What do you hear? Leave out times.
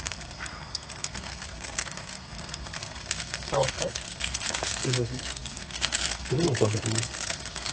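Instant noodles, sausages and chicken cooking in a steel wok on a portable gas stove: a steady sizzle and bubble, with a silicone spatula stirring and scraping in the pan.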